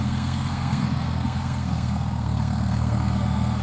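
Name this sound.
tractor engine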